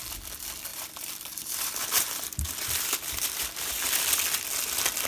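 Clear plastic wrap crinkling as a rolled diamond-painting canvas in its plastic sleeve is handled, with scattered sharp crackles and the loudest crackle near the end.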